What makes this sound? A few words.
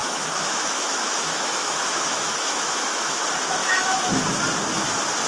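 rain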